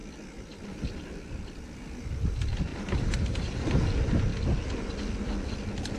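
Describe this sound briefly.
Mountain bike rolling down a dirt singletrack trail.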